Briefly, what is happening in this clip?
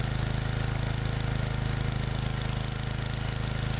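Snowblower's small gasoline engine running steadily at one constant speed, with no revving.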